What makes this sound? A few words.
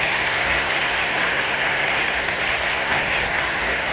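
audience applause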